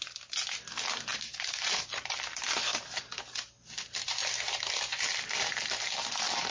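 Foil wrapper of a 2019-20 Mosaic basketball card pack crinkling and being torn open by hand, with louder crackles about one and a half seconds in and again near the end.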